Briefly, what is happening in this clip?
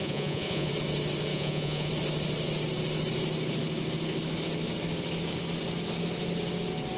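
Mercedes O405N city bus's OM447h six-cylinder diesel and ZF 5HP-500 automatic gearbox heard from inside the cabin while under way: a steady engine drone with a whine that climbs slowly.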